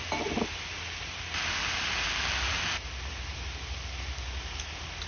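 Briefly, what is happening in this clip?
Pork belly with green onions and garlic sizzling in its fat on a griddle pan over a gas burner.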